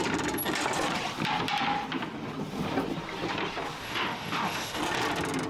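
A long metal oven rake scraping and clattering in repeated, irregular strokes against the hearth and iron mouth of a wood-fired bread oven.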